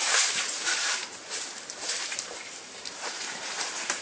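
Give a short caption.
A small dog chewing a hard treat, with irregular crunches and clicks, mixed with the rustle of a handheld camera being moved about.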